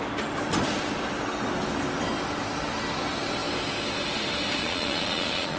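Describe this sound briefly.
Sand mold handling and conveying line running, its steel pallet cars rumbling along their rails.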